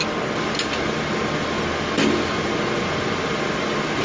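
Sharp metal clicks and a knock as a CPU and copper heatsink module is handled and fitted at its socket in a server processor board. The loudest knock comes about two seconds in, over steady room noise.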